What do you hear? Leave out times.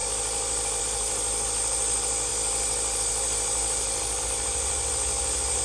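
Compressor nebulizer running, a steady motor hum with a hiss of aerosol mist, delivering an asthma treatment.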